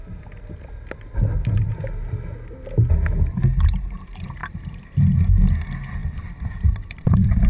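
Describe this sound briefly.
Low, irregular thumps and rumbles on a small boat.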